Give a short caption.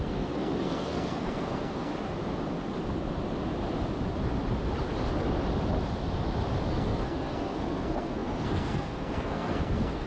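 Rough-sea surf washing and breaking steadily over a rocky reef, with wind buffeting the microphone.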